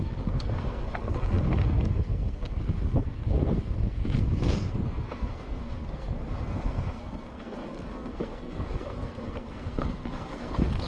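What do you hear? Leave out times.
Mountain bike rolling fast over dirt singletrack, with wind rushing over the action camera's microphone. Tyre noise and frequent knocks and clicks from the bike going over bumps ride on top.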